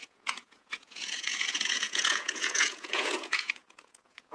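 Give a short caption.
Utility-knife blade scraping across the grid-scored surface of a bar of dry soap, shaving and breaking off crumbs with a crisp crackling crunch.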